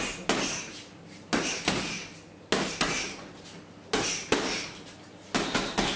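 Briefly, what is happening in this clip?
Boxing gloves punching a heavy bag. The strikes come in quick combinations of two to four sharp smacks.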